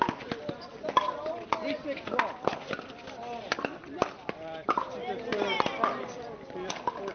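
Pickleball paddles striking a hollow plastic ball in a rally: many sharp pops at an irregular pace, several a second, over background voices.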